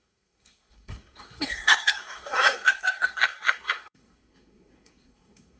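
A person laughing hard in quick rhythmic bursts, starting about a second in and lasting some three seconds before cutting off suddenly; a faint low hum follows.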